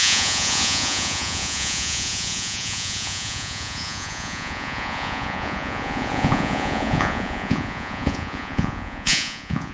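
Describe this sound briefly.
Air hissing out of a motorcycle tubeless tyre at its valve.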